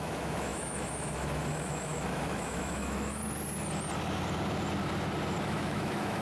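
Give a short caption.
De Havilland Canada DHC-2 Beaver's nine-cylinder Pratt & Whitney R-985 radial engine and propeller running loud at high power.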